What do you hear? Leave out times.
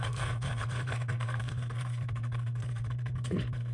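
Hands tossing sticky pecan halves on a foil-lined sheet pan: the nuts and the aluminium foil rustle, scrape and crinkle.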